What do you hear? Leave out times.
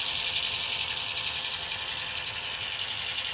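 HO scale model locomotive running along the layout track.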